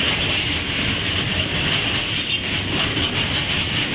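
Empty BCNHL open-top steel freight wagons rolling past, a steady, unbroken running noise of wheels on the rails.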